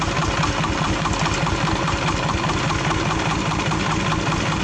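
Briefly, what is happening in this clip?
Jiang Dong ZH1110ND single-cylinder diesel engine of a homemade two-wheeled-drive tractor running steadily at idle, with an even pulsing beat.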